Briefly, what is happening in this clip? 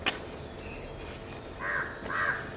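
Outdoor ambience of a steady high insect drone.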